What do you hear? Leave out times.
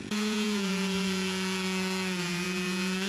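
Two-stroke chainsaw running at low throttle.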